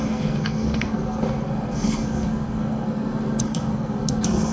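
Computer mouse clicking: a handful of sharp clicks, several in quick press-and-release pairs, most of them in the second half, over a steady low electrical hum.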